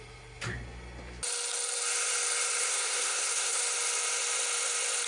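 Atlas 618 metal lathe running, coming on abruptly about one and a half seconds in as a loud steady hiss with a constant whine, while a threading pass cuts an Acme thread into a steel tap blank.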